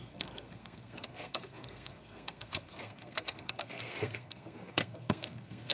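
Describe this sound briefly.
Irregular small clicks and taps of plastic wire-harness connectors being handled and pushed into the sockets of a note-counting machine's circuit board.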